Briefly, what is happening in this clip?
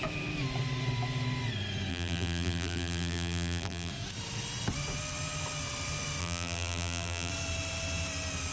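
Cordless drill turning a suction-cup wire-winder that reels cutting wire through the windshield's urethane bead to cut the glass out.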